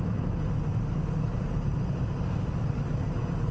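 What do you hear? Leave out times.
Kawasaki Z900RS's inline-four engine running steadily at low speed, a continuous low drone.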